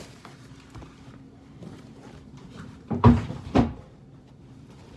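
Styrofoam box lid being pried off: quiet handling, then two short loud squeaky scrapes about half a second apart.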